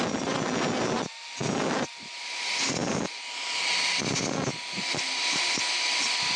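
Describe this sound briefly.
Bosch Professional angle grinder running with a steady whine while a steel nail is pressed against its thin cut-off disc again and again. Each contact is a harsh grinding hiss with short breaks between them.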